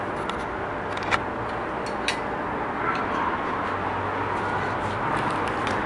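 Steady low hum and background noise, with two light clicks about one and a half and two and a half seconds in as a metal sheet is handled between a spot welder's electrode arms.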